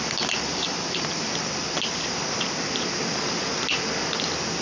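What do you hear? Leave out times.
Small plastic toy kitchen pieces clicking and tapping as fingers handle a tiny ladle, pot and lid: scattered single light clicks.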